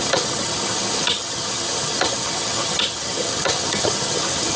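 A series of sharp, dry clicks over a quiet background: the first few roughly a second apart, then two quicker ones near the end.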